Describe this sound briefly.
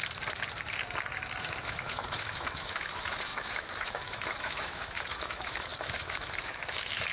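Food frying in hot oil in a steel wok: a steady sizzle thick with fine crackles.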